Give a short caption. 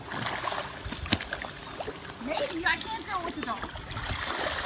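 Pool water splashing and sloshing as a dog paddles and a foam float is pushed through the water.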